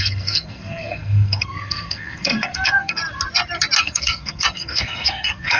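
Irregular metal clicks and ticks of a spanner working a stiff nut loose on the blade of a hand-turned chaff cutter. The clicks come a few a second and get busier in the second half.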